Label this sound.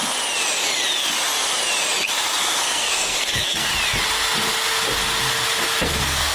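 toilet flush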